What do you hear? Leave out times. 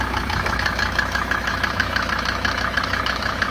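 Mercedes-Benz W124 250 Turbodiesel's five-cylinder turbodiesel idling with a steady, rhythmic clatter, the typical clatter of a Mercedes diesel.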